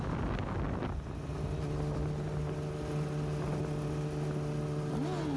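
Yamaha R1 sport bike's inline-four engine running at a steady pitch under way, with two sharp cracks in the first second and a brief rise and fall in pitch near the end.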